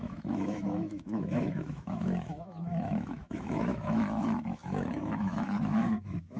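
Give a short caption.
Lion and tiger roaring and snarling without a break as they fight. The sound starts and stops abruptly.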